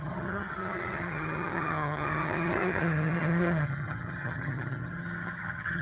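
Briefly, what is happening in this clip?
Lada 2107's four-cylinder engine revving up and down repeatedly as the car is driven hard, with squealing tyres at times.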